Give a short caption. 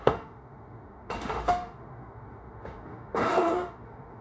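Cookware being handled on a gas hob.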